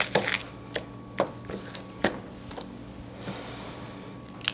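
Chef's knife striking a plastic cutting board as vegetables are cut: a handful of sharp, irregular knocks, with a short soft rustle a little past the middle.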